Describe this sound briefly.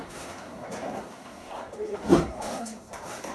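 Low, indistinct men's voices while two men arm wrestle at a table.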